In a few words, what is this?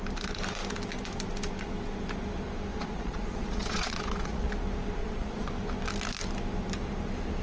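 powder spreading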